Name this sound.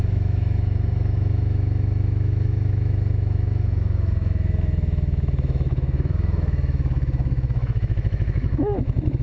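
motorcycle engine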